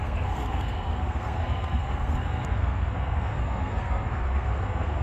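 Steady low rumble and hiss of city ambience, distant road traffic, with no single event standing out.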